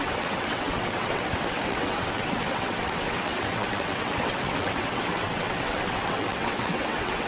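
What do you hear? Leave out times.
Steady rushing noise like running water, even and unbroken throughout.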